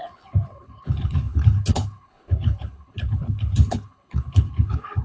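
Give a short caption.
Typing on a keyboard: several quick runs of keystrokes with short pauses between them. A faint steady tone sits underneath.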